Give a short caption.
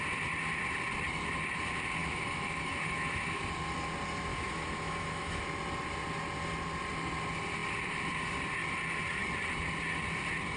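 Outboard motor of a rigid inflatable boat running steadily, with wind noise on the microphone.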